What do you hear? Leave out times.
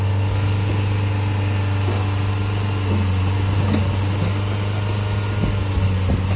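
Komatsu PC40 mini excavator's diesel engine running steadily as the boom, arm and tracks are worked.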